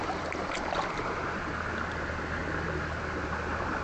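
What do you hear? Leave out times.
Stream water running steadily among rocks, over a steady low hum.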